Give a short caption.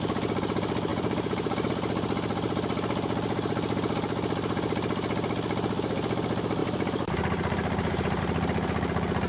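Boat engine running steadily with a fast, even beat.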